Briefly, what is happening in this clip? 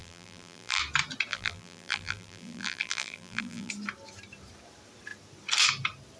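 Scattered small clicks and taps of a plastic toy train engine and its small parts being handled and unscrewed with a small screwdriver.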